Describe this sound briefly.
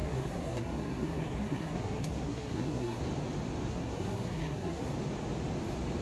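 Steady cabin noise of an Airbus A320ceo airliner on approach: a constant low rumble of engines and airflow heard from inside the passenger cabin.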